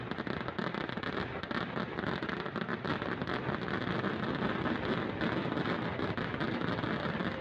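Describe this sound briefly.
Massed firecrackers and aerial shells of a Kerala temple fireworks display (vedikkettu) going off in a dense barrage. The bangs come so fast that they run together into one steady, loud noise.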